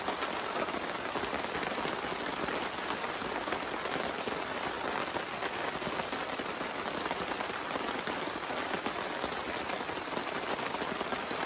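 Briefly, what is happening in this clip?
Steady rain pattering on the nylon tarp canopy overhead and the leaf-covered forest floor.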